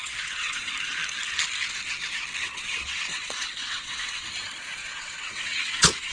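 A Shih Tzu worrying a spotted toy dog with her mouth: a steady fine rattling clatter, with one sharp knock about five and a half seconds in.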